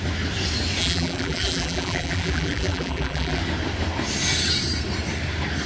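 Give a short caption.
Freight train cars rolling past close by: a steady low rumble of wheels on rail, with high wheel squeal coming and going and clicking over the rail joints.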